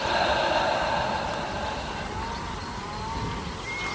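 A person's slow audible breath, faint, loudest in the first second and then trailing off.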